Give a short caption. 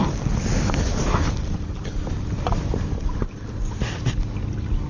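Wind buffeting the microphone over the knocks, scrapes and water sounds of a plastic sit-on-top kayak being moved along a shallow river.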